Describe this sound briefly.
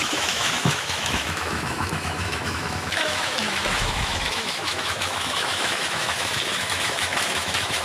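Pool water sloshing and splashing close to the microphone as a person floats and paddles in the pool.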